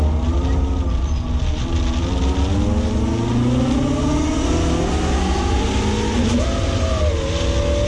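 BMW E36 318is four-cylinder engine heard from inside the cabin under hard driving, its pitch falling, then climbing for several seconds, dipping briefly about six and a half seconds in and climbing steadily again, over a constant low rumble of road noise.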